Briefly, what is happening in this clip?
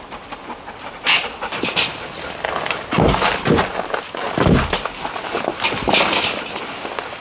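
Sawn ash log rounds knocking against each other and the cart as they are handled and set down.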